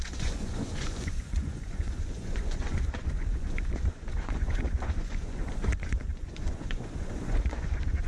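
Wind buffeting a helmet-mounted camera's microphone on a fast mountain bike descent, over the rolling crunch of tyres on dirt and loose stones. Frequent clatters and knocks come from the bike rattling over the rough trail.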